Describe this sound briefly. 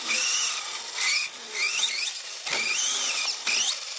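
Radio-controlled car's electric motor and gears whining, heard from a camera mounted on the car. The pitch climbs with each burst of throttle and drops away again, over and over, with occasional sharp knocks.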